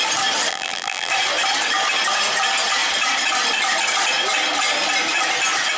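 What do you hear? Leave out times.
A protesting crowd banging pots and pans (a cacerolada): a dense, steady metallic clanging and rattling with a ringing edge, without a break.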